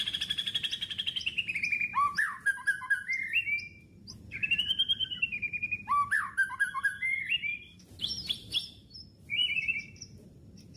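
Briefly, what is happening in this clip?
A white-rumped shama singing loud, varied whistled phrases that glide up and down, with short pauses between them.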